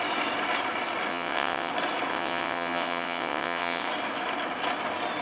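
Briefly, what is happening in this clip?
Steady mechanical rumble of a passing vehicle carrying several held tones.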